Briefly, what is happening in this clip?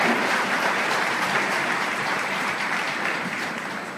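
Audience applauding steadily.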